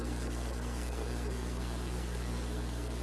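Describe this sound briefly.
Steady low hum with a faint even hiss and no distinct events.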